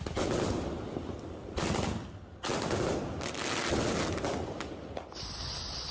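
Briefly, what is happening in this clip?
A multi-shot fireworks cake firing a rapid barrage of shots in quick succession.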